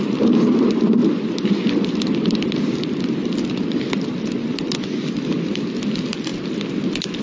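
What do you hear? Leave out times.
Fine watercolour brush working on paper close up: irregular light clicks and ticks over a soft rustle.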